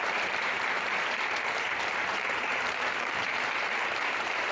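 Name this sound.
applause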